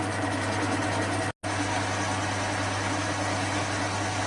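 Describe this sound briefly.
Small Chinese metal lathe running steadily at about 600 RPM while a TCMT carbide insert turns the chrome plating off a steel bar under power feed: a constant motor and gear hum.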